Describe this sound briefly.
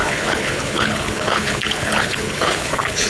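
Close-miked chewing and mouth sounds of a person eating rice and lauki kofta curry: a continuous run of short wet smacks and clicks.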